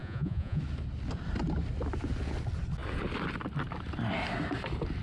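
Water lapping and splashing against the hull of a Sea-Doo Fish Pro personal watercraft, with a steady low wind rumble on the microphone and a few small knocks and clicks.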